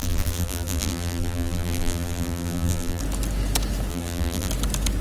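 Typing on a laptop keyboard: irregular light key clicks, in a quick flurry at the start and a few more around the middle, over a steady low hum.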